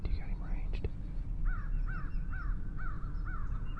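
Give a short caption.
Small birds chirping and calling in short, quick sweeping notes.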